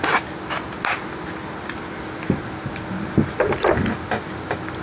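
Remington Model 11 shotgun's wooden buttstock being fitted onto the steel receiver and the gun handled, giving scattered light clicks and knocks of wood on metal. A sharp click comes about a second in, and a cluster of knocks comes near the end.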